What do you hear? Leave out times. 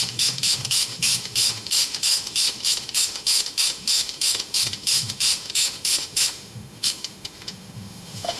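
Socket ratchet wrench clicking as it is worked back and forth on a bolt.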